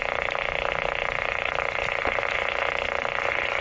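Realistic TRC-457 CB radio, fitted with Schottky receiver diodes, receiving band noise on AM through its speaker with the noise blanker and ANL in use: a steady, rapidly fluttering static hiss with no station heard.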